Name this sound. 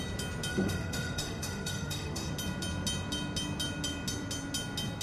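crossing bell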